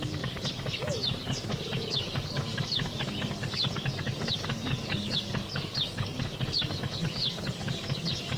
Unnamed Road, Sudan - water pumps along the river Nile-
During a picknick i heared these water pumps struggling to keep Sudan fertile.